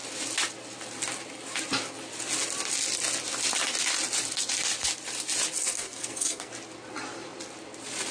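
Plastic bubble wrap crinkling and rustling as it is unwrapped by hand, with many short sharp crackles.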